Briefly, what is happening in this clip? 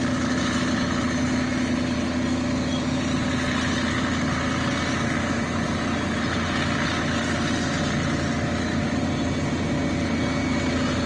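Heavy diesel earthmoving machines, a belt loader and crawler bulldozer, running steadily under load: a constant, even engine drone.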